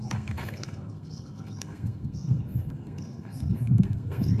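Small screwdriver turning a screw into a plastic toy car chassis, with light clicks and scrapes of hard plastic being handled. Birds chirp in the background.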